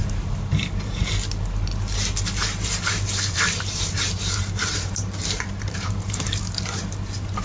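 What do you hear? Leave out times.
Hands rubbing seasoning paste into whole raw tilapia in a glass bowl: faint wet squishing and small scattered clicks over a low hum, with a couple of sharper knocks.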